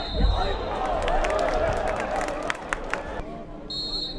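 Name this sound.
referee whistle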